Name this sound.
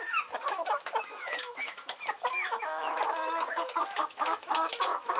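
animals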